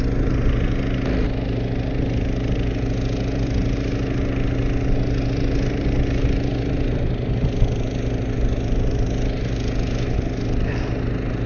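Snowmobile engine running steadily at cruising speed, a constant hum of engine tones over a rushing noise, heard from the sled it is towing.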